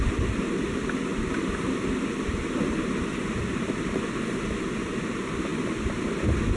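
Steady rumbling background noise with no clear tone, with a couple of low bumps near the end.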